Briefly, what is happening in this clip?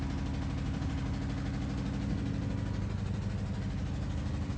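Heavy truck's diesel engine running steadily at low revs as it slowly tows a loaded low-loader trailer.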